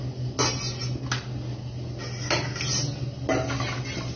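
A handful of separate metallic clinks and knocks as an electric hand mixer's steel beaters touch a stainless steel bowl holding raw eggs. The mixer is not running; the loudest knock comes about halfway through.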